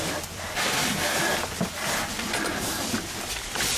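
Scuffing and rustling of someone crawling over dirt and debris in a cramped tunnel, with a few small knocks and noisy breaths.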